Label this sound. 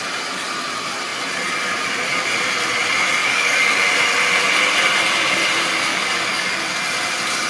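model train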